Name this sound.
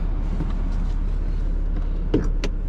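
truck engine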